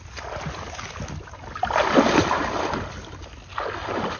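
Muddy water sloshing and splashing around a person's legs as they wade through a shallow flooded ditch, in two surges, the louder about two seconds in.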